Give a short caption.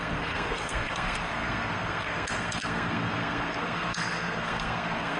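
A few sharp metallic clicks and light taps of a feeler gauge and wrench against the rocker arms of a 24-valve Cummins 6BT diesel while the valve lash is checked.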